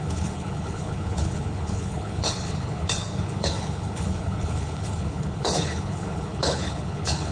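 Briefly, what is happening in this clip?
Dried anchovies sizzling faintly in oil in a stainless steel wok as a metal spatula stirs them.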